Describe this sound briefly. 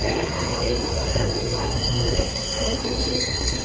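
New York City subway train running, a low rumble under a high-pitched squeal of the steel wheels on the rails made of several steady whining tones.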